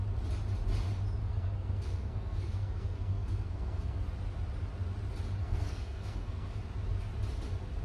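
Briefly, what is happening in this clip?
Inside a transit bus on the move: the steady low drone of the engine and drivetrain under road noise, with short rattles from the body and fittings here and there.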